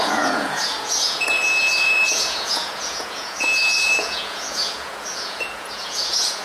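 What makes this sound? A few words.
multimeter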